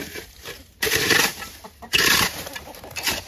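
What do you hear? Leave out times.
Rubber boots crunching through crusted snow in a string of uneven steps.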